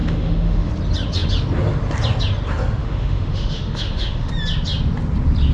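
Small birds chirping over and over in short, high, down-slurred chirps, often in quick pairs, over a steady low rumble.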